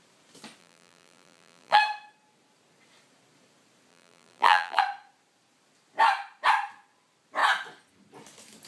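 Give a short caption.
A puppy play-barking at a cat.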